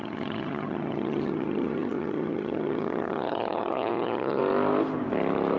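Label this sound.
vehicle engine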